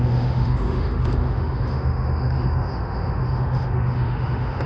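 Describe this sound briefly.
Crickets chirping in a steady, evenly pulsing high-pitched chorus, over a low steady hum.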